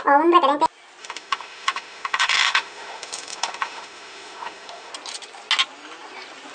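Plastic bottles handled on a stone tabletop while alcohol is poured from a small plastic bottle into a plastic spray bottle: a faint pour under scattered light clicks, and one louder short clatter nearly two and a half seconds in.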